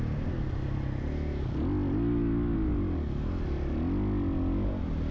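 Husqvarna dirt bike engine running while riding, its pitch rising and falling several times as the throttle is opened and closed.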